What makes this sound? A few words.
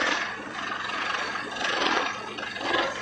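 drilling rig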